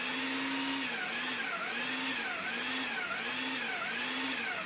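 Ninja countertop blender motor running steadily while it blends pie crust dough of flour, frozen butter and ice water. Its pitch rises and dips in a regular swell, about every three-quarters of a second.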